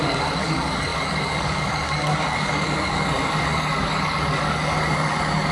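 Makita DRC200 18V brushless robotic vacuum cleaner running: a steady hum with a constant high whine.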